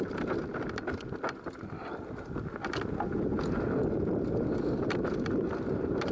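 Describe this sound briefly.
Mountain bike ridden fast down a loose dirt and rock trail: a steady rush of tyre noise and wind on the microphone, with the bike rattling in constant clicks and knocks over the rough ground.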